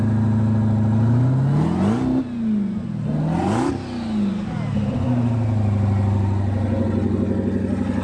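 Supercharged HEMI V8 of a Dodge Challenger, fitted with twin turbos as well, idling. It is revved twice in quick succession, about one and a half and three and a half seconds in, each rev climbing sharply and dropping back to idle.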